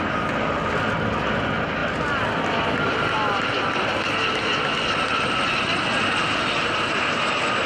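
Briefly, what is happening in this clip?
Formation of military helicopters, an Mi-17 and Gazelles, passing overhead: steady turbine and rotor noise with a thin steady whine running through it. Voices in the background.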